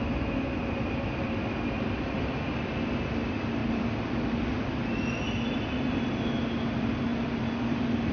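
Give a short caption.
A Seoul Subway Line 3 electric train braking to a stop at the platform.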